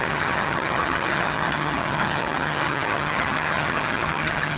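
Loud, steady rush of water pouring and splashing on a water-park slide, with a low rumble underneath.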